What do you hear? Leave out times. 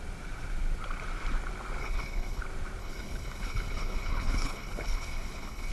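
Wind buffeting the microphone and water lapping at the shoreline.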